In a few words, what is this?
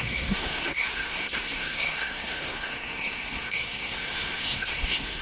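animal bell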